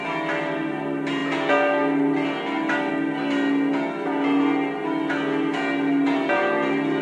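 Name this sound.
church bell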